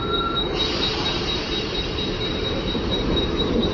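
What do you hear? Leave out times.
Mumbai suburban EMU local train starting to pull out of the station, its running sound slowly building as it picks up speed.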